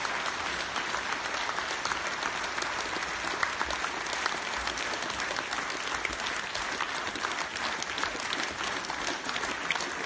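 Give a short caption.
An audience applauding.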